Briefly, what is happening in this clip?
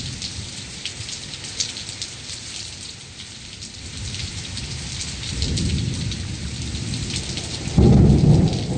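Heavy thunderstorm rain, a steady hiss throughout, with several rolls of low thunder.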